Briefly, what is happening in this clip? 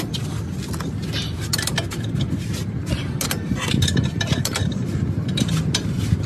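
Scattered metallic clicks and clinks of hand tools and bolts on a tractor engine's cast-iron cylinder head during reassembly, over a steady low hum.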